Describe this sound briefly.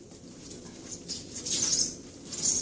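A young raccoon's claws scrabbling and pattering on a smooth bathtub surface in short flurries as it spins chasing its tail.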